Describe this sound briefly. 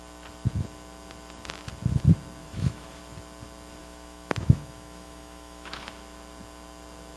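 Steady electrical mains hum.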